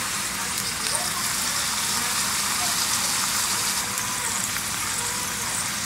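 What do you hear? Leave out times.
Tortilla frying in hot oil in a pan with a steady sizzle, being folded into a taco shell.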